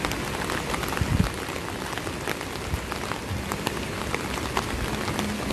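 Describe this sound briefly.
Steady rain pattering on an umbrella canopy, a dense stream of small drop ticks.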